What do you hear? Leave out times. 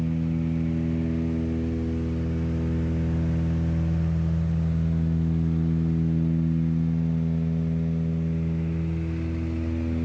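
Steady drone of a small propeller plane's engines heard from inside the cabin in cruise, with a slow wavering in the tone.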